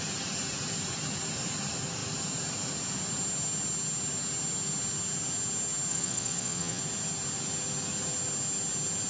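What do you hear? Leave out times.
Jet aircraft engines running steadily on the ground: a continuous rush with a steady high-pitched whine, from a Boeing 747-based Air Force One.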